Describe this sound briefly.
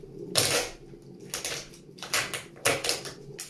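Plastic toy train carriages cracking, snapping and crunching under stiletto heels: a string of irregular sharp cracks, some in quick clusters.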